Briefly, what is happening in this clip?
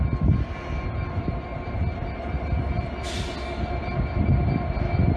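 Class 66 diesel-electric freight locomotive approaching slowly under power.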